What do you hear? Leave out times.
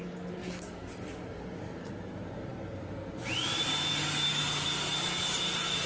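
Faucet water running in a train restroom sink.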